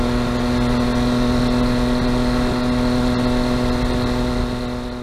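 Motorcycle engine running at a steady cruising speed, holding one even pitch, heard from the rider's position. The sound fades out near the end.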